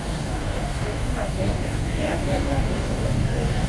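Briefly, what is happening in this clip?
Indistinct voices of several people talking, with no clear words, over a steady low rumble.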